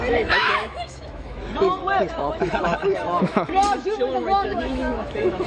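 Several people talking and chattering over one another, with a short noisy burst about half a second in.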